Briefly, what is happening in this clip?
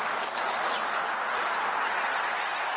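Electric RC stadium trucks racing round the track: brief rising and falling motor whines as they pass, over a steady hiss.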